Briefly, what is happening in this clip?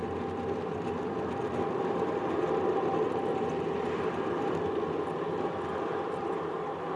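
Car's own driving noise heard from inside the cabin.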